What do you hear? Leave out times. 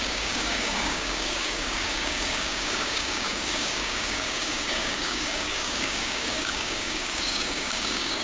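Steady outdoor background hiss with occasional faint bird chirps, and scattered light clicks of plastic toy vehicle parts being handled and snapped together.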